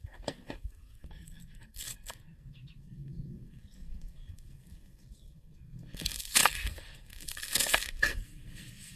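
Kitchen knife chopping fresh green stalks and leaves on a wooden cutting board: a few scattered cuts at first, then a quick run of louder chopping strokes from about five and a half seconds in.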